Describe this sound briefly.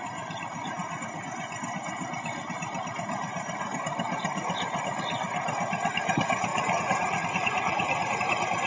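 Single-cylinder diesel engine of a two-wheel walking tractor (power tiller) running steadily under load as its cage wheels churn through paddy mud.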